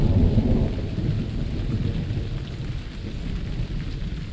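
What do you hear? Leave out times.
Thunderstorm.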